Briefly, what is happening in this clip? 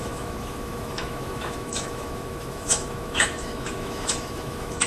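Close-miked eating sounds.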